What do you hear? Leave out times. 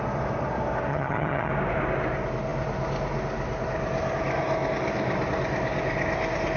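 Running noise of a moving express passenger train heard from an open coach doorway: wheels on the rails and rushing air.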